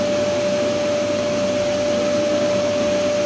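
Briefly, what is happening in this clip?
A machine running steadily: an even whir with a constant whining tone, and a few soft thumps.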